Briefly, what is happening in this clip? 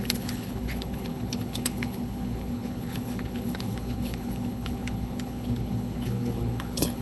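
Light clicks and taps of small metal and plastic mini-extruder parts being handled on a lab bench, scattered through.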